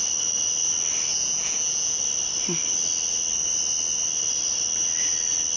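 Steady chorus of night insects in late summer: a continuous high-pitched trill that holds even throughout.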